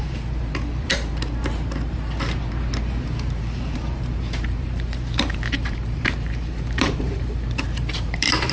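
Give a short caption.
Light metallic clicks and taps of a small screwdriver working the feed dog screws of a Juki DDL-5550N industrial sewing machine.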